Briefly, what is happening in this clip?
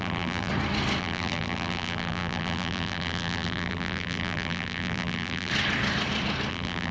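GE C36-7i diesel locomotive's V16 engine working steadily as it pulls a freight train away, with the freight wagons rolling past.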